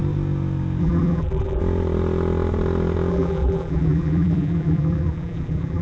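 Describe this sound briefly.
Suzuki Satria F150 fuel-injected single-cylinder engine breathing through an aftermarket R9 racing exhaust, heard onboard while riding.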